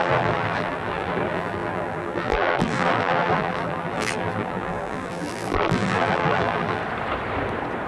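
Aerial firework shells bursting in the sky: two pairs of sharp bangs about three seconds apart, each bang trailing off over about a second.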